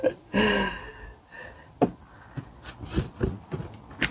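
Potting soil being tipped and scraped out of a plastic bucket into a plastic tub: scattered faint knocks and rustles, with sharper clicks about two seconds in and near the end. There is a short vocal sound from the person about half a second in.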